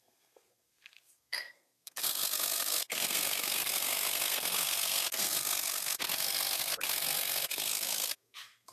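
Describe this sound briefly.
A sharp crack as a lug nut breaks loose under a long wrench.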